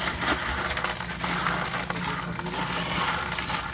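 Small hard filter-media balls pouring and rattling out of a plastic basin into a mesh bag in a plastic drum, pushed along by hand: a dense, continuous clatter of clicks.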